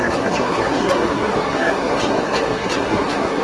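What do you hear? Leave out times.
Ocean surf breaking steadily on a sandy beach, with some wind on the microphone.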